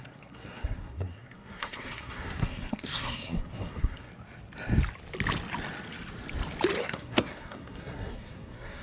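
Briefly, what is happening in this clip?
River water splashing and sloshing as a hooked rainbow trout thrashes at the surface and is played in to a landing net.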